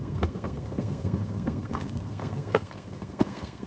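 Garden wagon loaded with bags of potting soil pulled over pine-straw mulch: a steady low rumble of rolling wheels with scattered clicks and rattles, along with footsteps.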